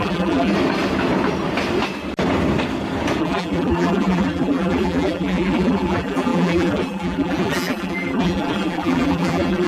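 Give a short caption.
A caboose rolling along the track, heard from its open rear platform: a steady rumble of the wheels on the rails, with irregular clicks as the wheels pass over the rail joints.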